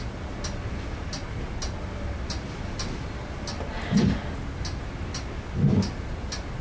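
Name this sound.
ticking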